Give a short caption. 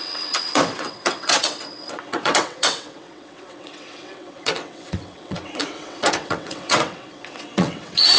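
Scattered clicks and knocks of a sheet-metal oven back panel and its screws being handled.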